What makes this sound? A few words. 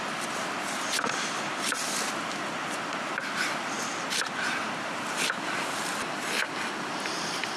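knife chopping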